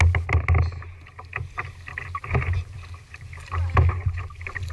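Kayak paddling: the double-bladed paddle's strokes give sharp clicks and splashes, several in quick succession in the first second and single ones later, over a steady low rumble of water against the plastic hull.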